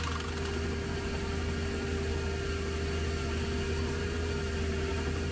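Tractor engine running steadily under load with a steady whine, while a Lemken power harrow and seed drill work the soil.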